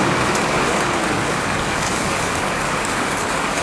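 Outdoor traffic noise at a bus station: a steady rushing hiss with a low engine hum from a nearby bus that fades out about a second in.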